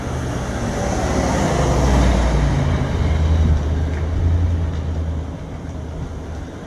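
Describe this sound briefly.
A steady low engine hum.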